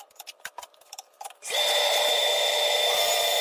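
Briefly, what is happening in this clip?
A few light knocks and clicks of a board being handled.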